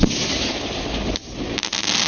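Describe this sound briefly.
Black powder flaring with a hiss and a few sharp cracks.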